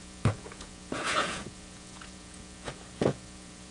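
Hands handling cardstock pieces and a glue bottle on a desk: two sharp light knocks of things being set down and a short scraping rustle between them, with a few faint ticks. A steady faint electrical hum runs underneath.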